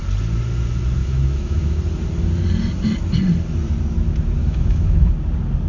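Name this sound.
car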